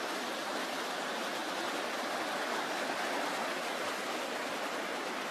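Steady rush of the Little Qualicum River's whitewater rapids.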